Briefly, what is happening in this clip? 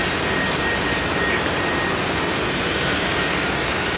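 A steady low rumble of distant engines, with a faint steady high whine and two short clicks.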